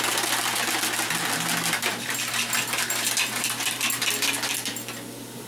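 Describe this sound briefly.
Plastic protein shaker bottle being shaken hard.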